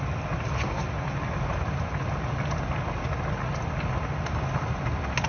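Soup simmering in a metal pot on a lit gas burner: a steady low rumble and hiss. A few light clicks come from the metal ladle in the pot.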